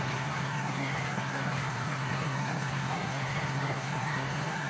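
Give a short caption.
Fire trucks' engines idling with a steady low drone.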